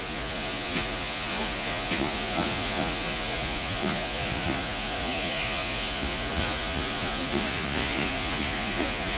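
Steam locomotives hissing steam while a train of coaches moves slowly through the yard. There are scattered clanks and clicks of wheels and couplings over the rails throughout.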